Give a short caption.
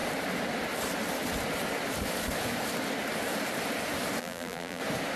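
A red woven sack being shaken out over a dug garden bed: light ticks of its contents dropping onto the soil.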